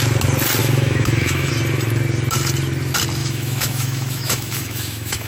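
Large knife blade chopping and scraping into dry, stony soil, making short sharp ticks about twice a second. Under it runs a steady low engine-like hum that fades toward the end.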